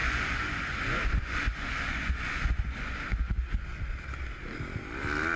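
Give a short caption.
Honda CRF450 motocross bike's single-cylinder four-stroke engine revving up and down repeatedly as it is ridden over the jumps, with low wind rumble on the microphone and sharp knocks from the bumps at several points.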